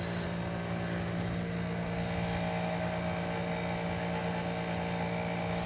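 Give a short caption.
A steady motor hum, constant in pitch and level, with a low drone and a few higher steady tones.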